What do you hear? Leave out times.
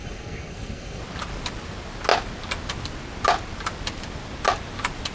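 Daisy PowerLine 901 multi-pump air rifle being pumped.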